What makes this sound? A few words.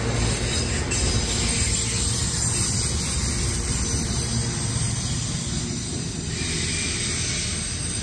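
freight train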